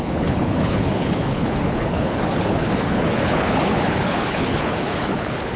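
Ocean surf breaking and washing over a rocky shore, a steady rushing that swells about three seconds in and eases near the end.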